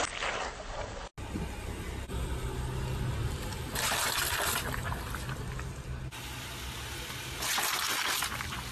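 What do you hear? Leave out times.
A car tyre rolling over and crushing water-filled squishy splash toys.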